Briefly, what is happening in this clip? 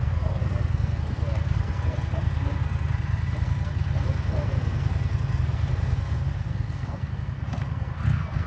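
A motorcycle engine idling steadily.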